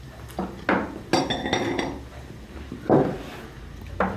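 Teaspoons, tea glasses and saucers clinking: a few separate sharp clinks, one ringing for about half a second, and a louder knock about three seconds in.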